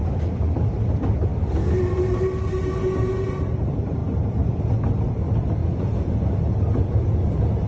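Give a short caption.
A narrow-gauge heritage train running, a steady low rumble.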